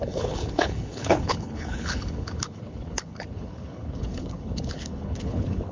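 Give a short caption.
Handling noise from a body-worn camera: cloth rubbing and scraping over the microphone, with irregular knocks and clicks over a constant low rumble.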